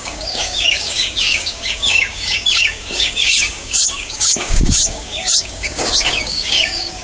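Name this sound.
baby bird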